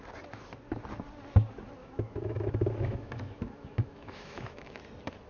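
Metal-clad telescoping outer cover being lowered onto a wooden beehive and settled into place: a few knocks, a sharp one about one and a half seconds in and another about three and a half seconds in, with a rough rubbing rumble for about a second as the lid is worked down. Bees buzz faintly.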